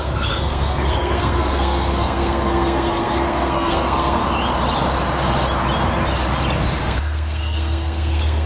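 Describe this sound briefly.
Road traffic on a highway bridge: a heavy truck's steady engine drone and tyre noise.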